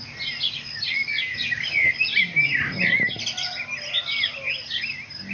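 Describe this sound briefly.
A dense chorus of small birds chirping and singing.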